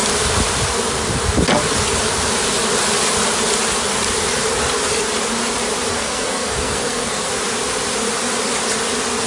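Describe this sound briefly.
Honeybee swarm buzzing, a steady dense hum.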